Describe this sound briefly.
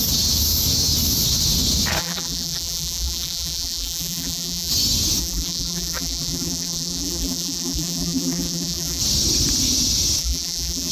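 Steady, high-pitched chorus of insects, unbroken throughout, with a low rumble underneath.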